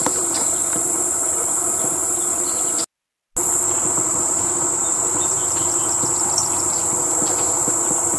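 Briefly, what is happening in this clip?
Steady high-pitched insect chorus of crickets, running without a break.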